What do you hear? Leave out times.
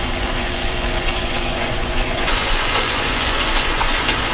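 Tomato sauce simmering gently in a pan on low heat.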